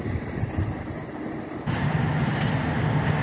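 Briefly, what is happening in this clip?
Electric-locomotive-hauled passenger trains passing close by.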